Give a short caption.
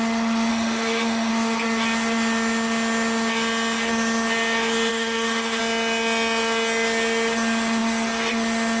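Homemade CNC router carving a block of candle wax with a small engraving bit. It runs as a steady machine hum with a strong low tone and a stack of higher tones above it, broken now and then by faint ticks.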